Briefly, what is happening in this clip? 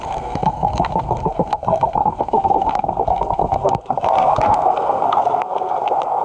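A snorkeler breathing through the snorkel, picked up through the waterproof camera housing clamped to the snorkel.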